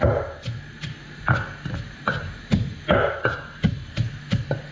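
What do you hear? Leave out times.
Pestle pounding garlic and chillies in a mortar.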